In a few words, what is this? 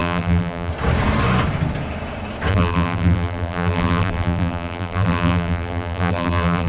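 robot arm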